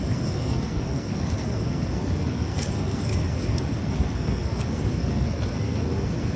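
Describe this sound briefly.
Close-up eating sounds: chewing roasted meat and rice eaten by hand, with a few small clicks. A steady high-pitched hum runs underneath.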